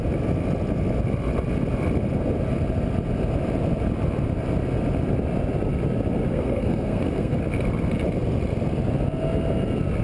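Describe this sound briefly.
Rotax 503 two-cylinder two-stroke engine of an ultralight trike running steadily, mixed with heavy wind noise on the microphone, as the trike comes in to land on the runway.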